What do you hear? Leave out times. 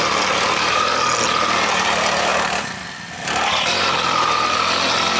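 Brush cutter running at high speed with its nylon-line head cutting tall grass, a steady engine whine whose pitch wavers slightly as the line meets the grass.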